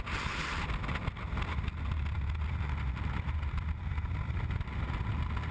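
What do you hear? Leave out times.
Loud, steady freefall wind rushing over a helmet-mounted camera's microphone: a deep buffeting rumble with a hiss above it.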